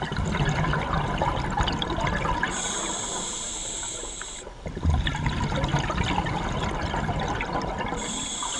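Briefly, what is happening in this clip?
Scuba diver breathing through a regulator underwater.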